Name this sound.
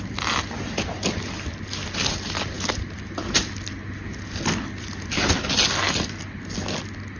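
fabric and plastic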